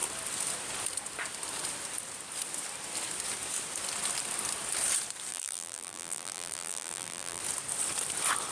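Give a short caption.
Durian seedling leaves and dry straw mulch rustling and crackling in irregular small clicks as hands work in the foliage to tie a plastic name tag onto the potted seedling.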